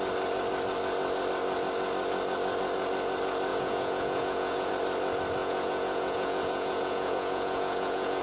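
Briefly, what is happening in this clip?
Electric air compressor running steadily, a constant mechanical hum with a hiss of air over it, as it feeds a compressed-air paint spray gun spraying primer.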